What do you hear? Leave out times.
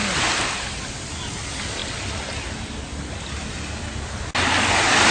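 Small waves lapping on a sandy beach.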